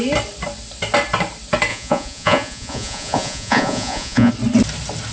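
Chopped shallots and garlic sizzling in hot oil in a wok, stirred with a wooden spatula that scrapes and knocks against the pan at an irregular pace. The loudest knocks come about four seconds in.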